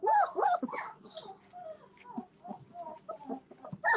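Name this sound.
puppy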